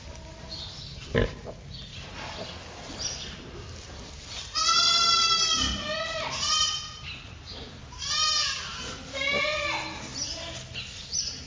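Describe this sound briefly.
Newborn piglets squealing: many short, high-pitched calls that arch up and down, repeated through the stretch.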